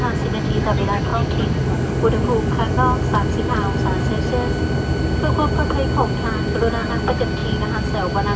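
Airliner cabin noise as a high-wing turboprop rolls along the runway after landing: a steady low rumble from the engines and wheels with a steady high whine, and passengers' voices chattering throughout.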